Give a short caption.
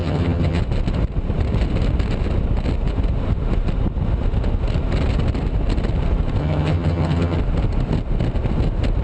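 A 2007 BMW Z4 M Coupe's inline-six pulling hard on full throttle, heard from inside the cabin, with an aftermarket aFe intake.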